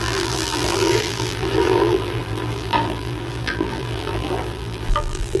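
Beef and tomato masala frying in oil in a pot with a low sizzle, stirred and scraped with a wooden spatula, with a sharp knock of the spatula against the pot about halfway through and a few lighter taps later. This is the bhuna stage, frying the spices until the oil separates.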